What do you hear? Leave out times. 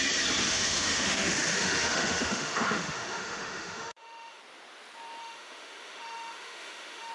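SBB passenger train rolling past on curved track.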